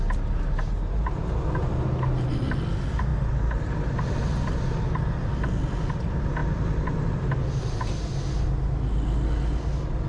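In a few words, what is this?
truck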